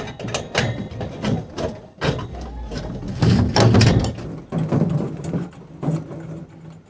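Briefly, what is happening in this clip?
Chrome wire guard of an electric room heater being worked loose and lifted off by hand: irregular metallic clicks, scrapes and rattles of wire against the sheet-metal reflector.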